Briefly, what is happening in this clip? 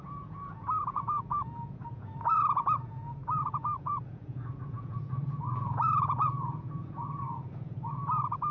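Zebra dove (perkutut) cooing.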